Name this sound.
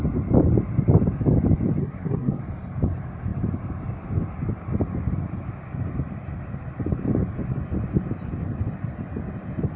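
wind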